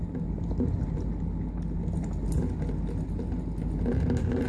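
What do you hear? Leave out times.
Water trickling in a thin stream from the tap of a countertop water dispenser, over a steady low hum, with scattered small clicks.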